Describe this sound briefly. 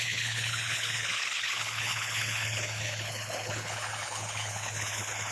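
Steady rushing of running water, like a stream.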